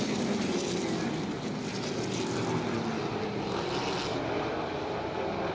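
A field of V8 late model stock cars running together around a short oval track, making a steady, dense engine drone.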